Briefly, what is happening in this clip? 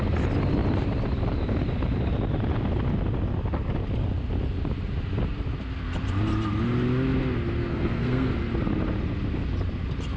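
Can-Am Maverick X3 XRC Turbo's turbocharged three-cylinder engine pulling hard under load, its pitch rising and falling with the throttle.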